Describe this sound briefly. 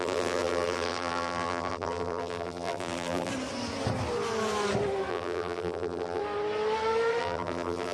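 Several GP2 race cars' V8 engines running at high revs, overlapping, their pitch rising and falling through gear changes as the cars pass.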